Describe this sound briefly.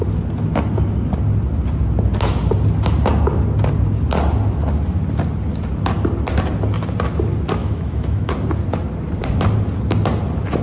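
Stiletto heels of 4.5-inch high-heel boots treading on sticks of chalk on a concrete floor.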